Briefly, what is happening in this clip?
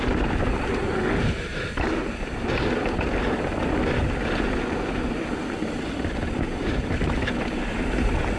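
Downhill mountain bike ridden fast over rough trail, heard from the rider's GoPro: a steady rush of wind and tyre noise on dirt and rocks, with frequent rattles, clacks and knocks from the bike and chain. There are a few short lulls in between.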